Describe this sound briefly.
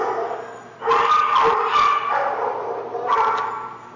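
Dogs vocalizing while they wrestle in play.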